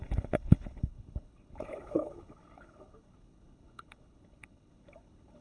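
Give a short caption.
Water sloshing and knocking against a submerged GoPro housing, heard muffled from underwater.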